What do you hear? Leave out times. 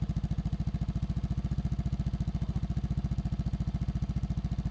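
Yamaha NMAX 155 scooter's single-cylinder engine through a Pro Speed Scooter Series aftermarket exhaust with its dB killer baffle fitted, blipped several times with the pitch rising and falling.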